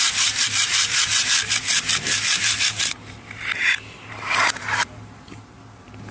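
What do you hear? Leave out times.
Plastic toy food pieces from a velcro cutting set being worked by hand: a loud velcro rip as the knife parts a plastic vegetable.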